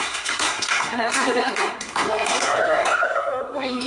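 A few people clapping in uneven claps while voices exclaim over it, with one long rising-and-falling cry about three seconds in.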